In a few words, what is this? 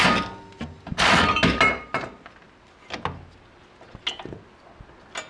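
impact wrench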